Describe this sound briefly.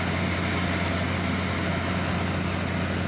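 Steady low mechanical hum over a constant wash of noise, unchanging in level and pitch throughout.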